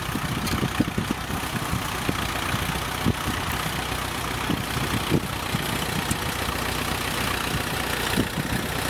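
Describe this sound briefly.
Fordson Model N tractor's four-cylinder engine running steadily under load while pulling a trailed plough.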